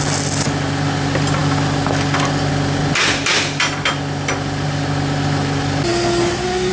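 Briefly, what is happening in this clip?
Arc welding on steel square tubing: the arc crackles in several short runs.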